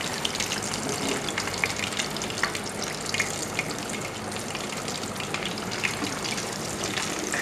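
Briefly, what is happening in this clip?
Oat-coated chicken nuggets deep-frying in hot oil, a steady sizzle full of fine crackles, with a few sharper clicks along the way.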